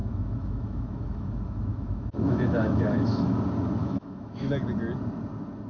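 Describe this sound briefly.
Steady low hum of a car heard from inside its cabin.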